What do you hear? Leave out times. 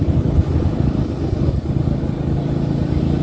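Steady low background rumble.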